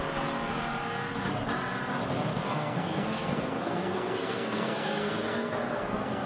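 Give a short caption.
Several Unlimited Banger race cars' engines running and revving together as the pack goes round the oval, their pitches rising and falling over a steady wash of engine and tyre noise.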